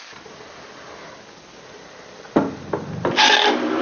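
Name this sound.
cordless drill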